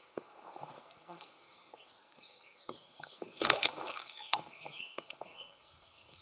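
Water splashing and dripping as an inflatable boat's oar works through shallow water, with a louder splash about three and a half seconds in and small knocks and drips around it.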